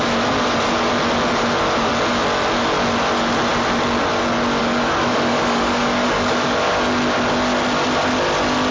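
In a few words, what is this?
powerboat engine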